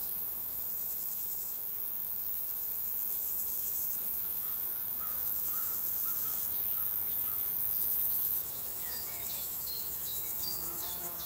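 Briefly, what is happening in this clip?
Steady buzzing of crickets and other insects in a rural summer field.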